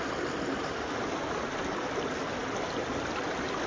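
Shallow creek water flowing over granite boulders and stones: a steady rush and babble of running water.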